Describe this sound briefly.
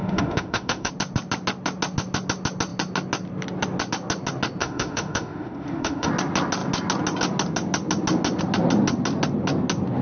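Small hammer tapping a thin steel strip on the anvil of a bench vise.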